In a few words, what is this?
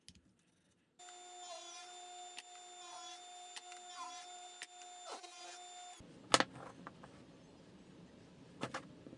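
orbital sander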